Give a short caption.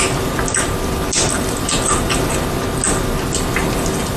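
Close-miked eating of chicken wings: irregular wet smacks and clicks of biting and chewing meat off the bone, a couple of them sharper than the rest, over a faint steady hum.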